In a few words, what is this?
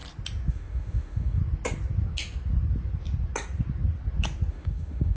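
tongue click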